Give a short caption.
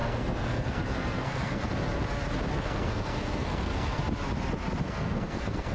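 Two-stroke kart engine running hard, heard from the driver's seat, its pitch rising and falling several times as the throttle is opened and closed through the corners. Wind buffets the microphone.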